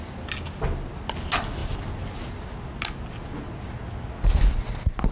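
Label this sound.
door lock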